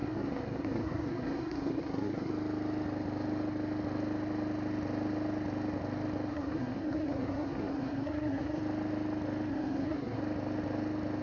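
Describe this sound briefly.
Briggs & Stratton Classic push-mower engine running steadily at constant speed, freshly swapped onto a new deck and running after the repair.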